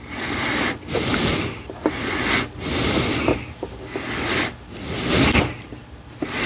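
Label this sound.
plastic parts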